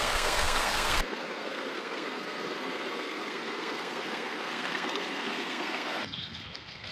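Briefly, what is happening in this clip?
Shallow stream running over stones, heard close up as an even rushing of water.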